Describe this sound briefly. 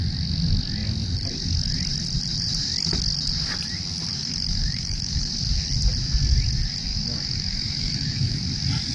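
Insects droning steadily at a high pitch, with a low rumble underneath.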